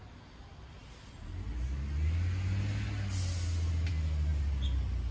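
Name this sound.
bus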